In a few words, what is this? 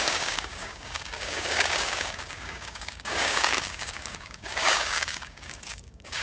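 footsteps in leaves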